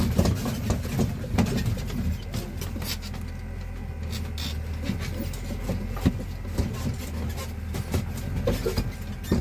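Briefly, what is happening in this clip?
Tourist road train's engine running as the carriages rattle and knock over rough farm tracks.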